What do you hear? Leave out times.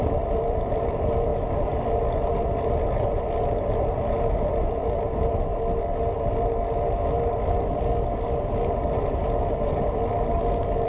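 Mountain bike rolling along an asphalt road at a steady speed: wind rushing over the bike-mounted camera, with a steady hum from the tyres on the tarmac.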